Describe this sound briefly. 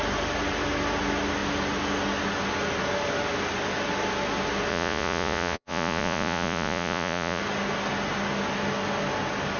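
Steady mechanical hum over an even rushing noise, like air moving through a machine.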